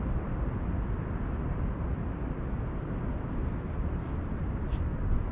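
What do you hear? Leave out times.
Wind buffeting the microphone, a steady low rumble.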